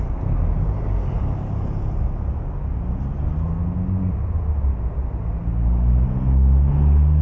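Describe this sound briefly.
Street traffic: a steady low rumble of road vehicles, with engines rising in pitch as they accelerate past.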